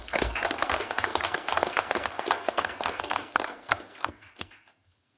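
A roomful of people applauding for about four and a half seconds, then dying away.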